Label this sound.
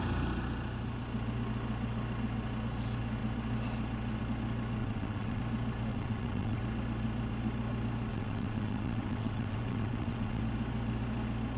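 tractor engine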